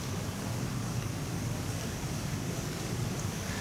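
Steady, even hiss of background noise with no other sound: the room tone of a large room.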